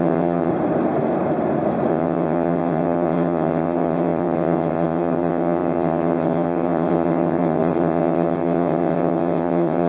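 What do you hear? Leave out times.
Steady cabin noise inside a Boeing 737-700 in flight: the even rush of airflow over the fuselage mixed with the hum of its CFM56-7B turbofan engines, holding level with no change.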